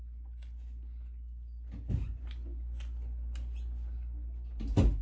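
Close-miked eating sounds: small clicks and mouth noises of chewing, with two dull knocks, one about one and a half seconds in and a louder one near the end, over a steady low hum.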